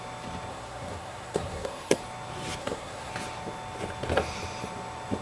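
A handful of faint, scattered clicks and light taps from a small screwdriver and metal parts being handled inside an opened iPhone 5, over a steady faint hum.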